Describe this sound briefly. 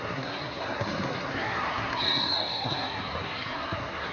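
Volleyball hall ambience: volleyballs being struck and bouncing on a hardwood court amid the steady chatter and calls of players and spectators.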